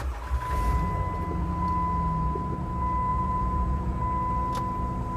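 A tired 200,000-mile Jeep Wrangler JKU engine cold-starting and settling into a steady idle, with a thin high-pitched tone through most of it and a single click about four and a half seconds in.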